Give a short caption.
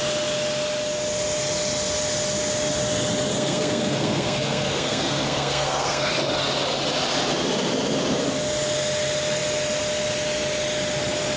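Pressure washer running: the hiss of the water jet rinsing wheel soap off a car's wheel and tyre, over the pump's steady whine.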